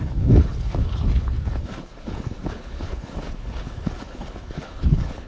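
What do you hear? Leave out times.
Footsteps in snow as a runner moves along a snowy trail, with wind rumbling on the microphone.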